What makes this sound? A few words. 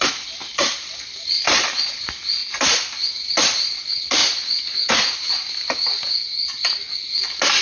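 breaking branches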